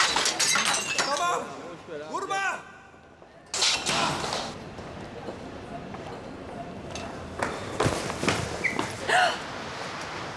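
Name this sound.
breaking glass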